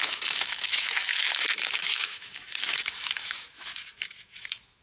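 Paper documents being gathered up and crumpled in the hand, a dense crinkling that thins out after about three seconds, with a short louder crinkle near the end.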